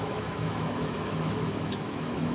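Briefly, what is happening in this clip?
Steady low mechanical rumble and hum, like a running engine or machinery.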